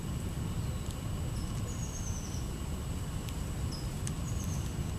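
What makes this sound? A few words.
bird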